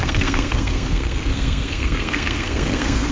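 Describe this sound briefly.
Wind rushing over a GoPro's microphone and mountain-bike tyres rolling over a dirt trail during a fast descent: a steady, heavy rumble with a few brief dips.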